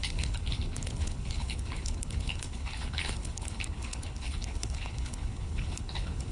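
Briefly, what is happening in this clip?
Wood fire in a fireplace crackling: irregular sharp pops and snaps over a low steady rumble.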